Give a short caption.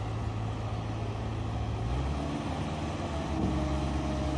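Cat 305E2 mini excavator's diesel engine running steadily while the boom and bucket are worked.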